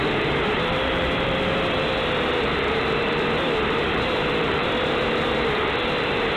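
Syma X5C quadcopter's four small motors and propellers whirring loudly, close up from its onboard camera, with a steady whine that wavers up and down in pitch as the throttle changes in flight.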